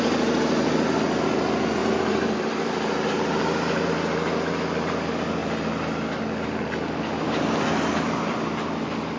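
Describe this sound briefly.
A vintage military cargo truck's engine running as the truck drives up the lane and passes close by.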